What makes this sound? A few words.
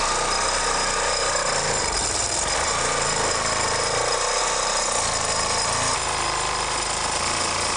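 reciprocating saw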